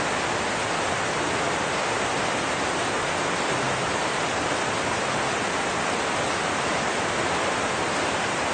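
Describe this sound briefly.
A steady, even hiss that holds level without change.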